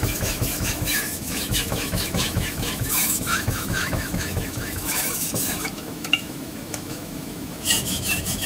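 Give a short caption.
Aogami carbon-steel knife blade stroked back and forth on a wet Kitayama 8000 finishing waterstone: soft, rhythmic scraping strokes.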